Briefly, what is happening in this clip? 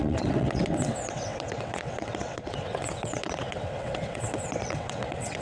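Small birds chirping in short, falling calls over a background of irregular sharp clicks and ticks.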